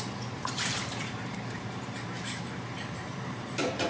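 A metal ladle scraping and clinking against a pot and a mesh strainer while scooping mashed grape pulp, a few light clicks and one sharper clink near the end, over a steady low hum.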